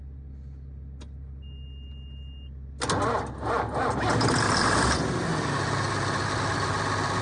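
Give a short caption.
John Deere 4555 tractor's six-cylinder diesel engine being started: a short beep.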